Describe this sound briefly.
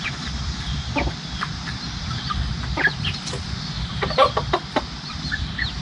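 Silkie chickens, a brood of chicks with their hen, peeping and clucking in many short, scattered calls as the chicks crowd under the hen.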